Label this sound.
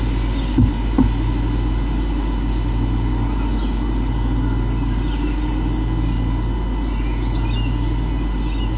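electrical hum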